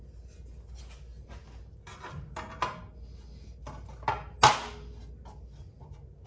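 Metal engine parts being handled and fitted at the flywheel end of a Nissan VG30 V6: scattered light clicks and scrapes, a few knocks, and one loud metallic clank a little past the middle.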